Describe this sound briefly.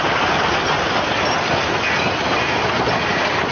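Passenger rail cars grinding and scraping on after a full-scale train collision test: a steady, dense noise of metal crushing and wheels on rail as the cars buckle, with no separate bangs.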